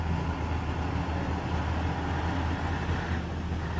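Ural truck's diesel engine running steadily under load as the truck, towing a tanker semi-trailer, pushes through deep muddy water.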